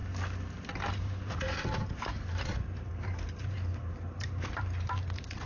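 Hollow concrete blocks knocking and scraping as they are carried and set on a block wall, with footsteps on gravel; the loudest knocks come about one and a half seconds in, over a steady low hum.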